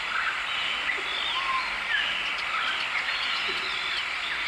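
Woodland birdsong: several small birds chirping and whistling, many short rising and falling calls overlapping, over a steady background hiss.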